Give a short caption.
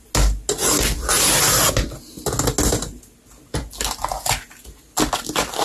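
Sliding paper trimmer cutting cardstock.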